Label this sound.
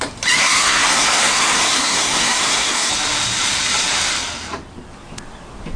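electric screwdriver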